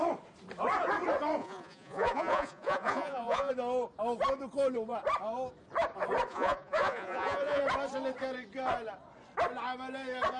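Dogs barking and yelping amid men's wordless yells and cries during a scuffle, in a loud, continuous run of short cries with a few longer drawn-out ones near the end.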